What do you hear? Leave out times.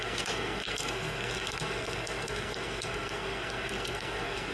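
Small scattered clicks and rattles of wires and plastic connectors being handled at a 3D printer's extruder, over a steady low hum.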